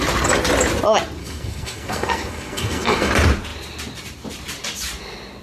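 A house door being opened and pulled shut, with one loud thud about three and a half seconds in.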